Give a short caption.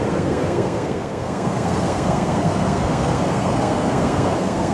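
Steady rushing of a waterfall and its mountain stream tumbling over rocks.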